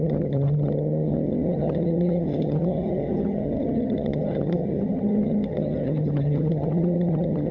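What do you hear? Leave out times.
Honda B16B 1.6-litre DOHC VTEC four-cylinder engine of a rally Honda Civic, heard from inside the cabin, driven hard: the engine note repeatedly climbs and drops as the car accelerates and lifts off.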